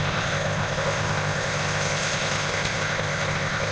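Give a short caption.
Small engine of a John Deere garden tractor running steadily while it pushes snow with a front blade.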